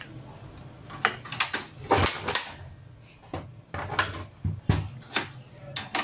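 Irregular clicks and knocks of hands working inside a Dell desktop's metal case, pulling plastic power-supply cable connectors off the motherboard, over a faint low hum.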